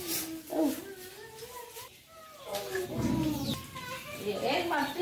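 Children's voices calling and chattering in the background, with no clear words, louder in the second half.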